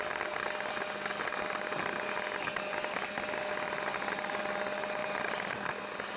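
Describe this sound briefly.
Roomba robot vacuum running, heard through a camera mounted on it: a steady motor and brush hum with frequent clicks and knocks as it moves across the wood floor.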